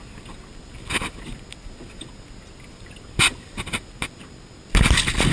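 Knocks and thumps on the floor of a jon boat as a freshly caught Spanish mackerel is handled: a few scattered sharp knocks, then a louder cluster of thumps near the end.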